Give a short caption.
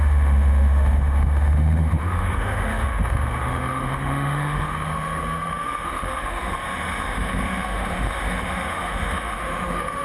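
Rotax Minimax kart's two-stroke engine heard onboard at racing speed.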